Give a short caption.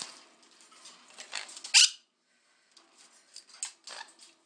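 Sun conure and a green parrot bathing in a clip-on plastic bird bath in their cage: irregular splashing and clattering of the plastic bath against the cage wire, broken by a few short, loud squawks.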